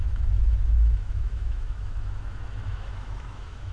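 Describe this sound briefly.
Low rumble of a vehicle driving slowly, picked up by a camera mounted on its hood.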